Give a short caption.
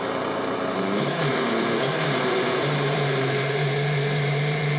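Imusa Powermix Glass 550 W countertop blender running steadily, its glass jar full of a pink fruit drink.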